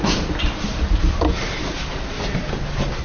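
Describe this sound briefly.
Scattered clicks and knocks at a wooden door.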